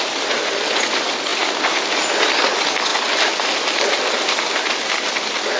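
Bicycle tyres rolling steadily over a gravel path, with many small crunches and clicks from the grit under the wheels.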